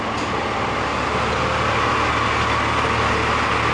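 A loud, steady mechanical drone with a low hum under it, slowly growing louder.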